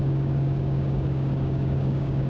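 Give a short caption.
Helio Courier's geared Lycoming six-cylinder engine and propeller running steadily in cruise flight, a strong low drone with wind rush over a camera mounted outside the cabin.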